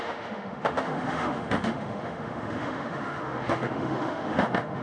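Skateboard rolling away on concrete pavement, with a handful of sharp clacks spread out, two close together near the end.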